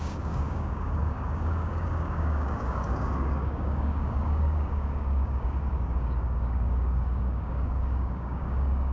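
Wind buffeting the microphone: a loud, steady low rumble that wavers in strength.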